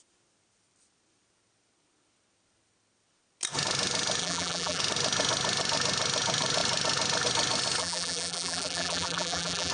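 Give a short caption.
A few faint clicks.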